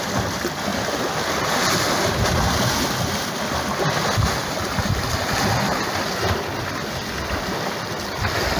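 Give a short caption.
Sea swell surging and breaking in foam against rocks, with wind buffeting the microphone.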